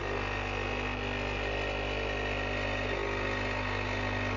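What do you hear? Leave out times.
Nespresso Inissia capsule coffee machine brewing a large cup: its vibratory pump runs with a steady buzzing hum as coffee pours into the cup.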